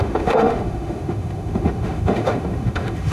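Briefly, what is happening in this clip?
Wooden frames in a Langstroth brood box knocking and sliding against each other and the box as they are pushed together: a handful of short wooden clacks.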